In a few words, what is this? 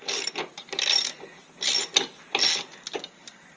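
ratchet wrench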